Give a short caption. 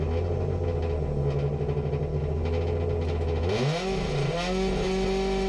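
Race car engine heard from inside the cockpit.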